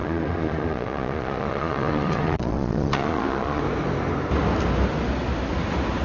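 Steady city street traffic noise, with a few sharp clacks of a freestyle scooter landing tricks on the pavement.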